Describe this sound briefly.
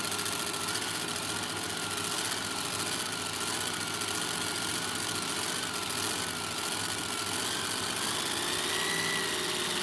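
Modified pulling tractor's twin supercharged engines running at full power under load, the pitch wavering as it pulls.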